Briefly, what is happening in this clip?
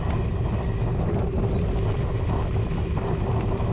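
Steady wind rumble on the microphone of a camera riding on a moving mountain bike, with tyre and trail noise from riding a dirt path beneath it.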